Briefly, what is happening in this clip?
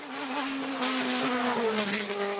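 Open-wheel formula race cars accelerating hard, engines revving high and dropping back with each gear change.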